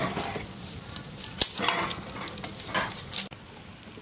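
Eggs sizzling in hot oil in the hollows of a clay pitha mould over a wood fire, with a few sharp clicks, the loudest about one and a half seconds in. The sizzle drops in level near the end.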